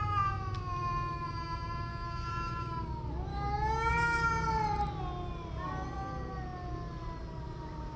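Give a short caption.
Cats yowling in a standoff, the drawn-out threat calls of a territorial face-off: three long wavering yowls.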